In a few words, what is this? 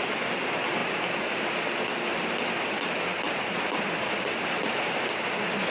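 cardboard box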